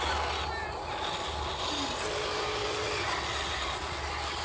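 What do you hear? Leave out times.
Small electric motor and gearbox of a radio-controlled crawler truck whirring as it drives through mud, over steady outdoor noise.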